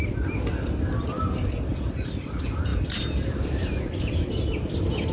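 Sharp snaps of drumstick pods being cut on a boti blade: a few crisp clicks, the loudest about three seconds in. Birds chirp faintly in the background.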